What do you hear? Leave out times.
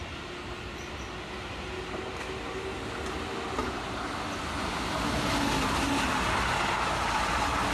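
Keihan 3000 series electric train passing close by.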